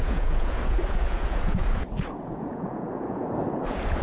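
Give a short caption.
Flowing stream water: a steady rushing wash with a low rumble underneath.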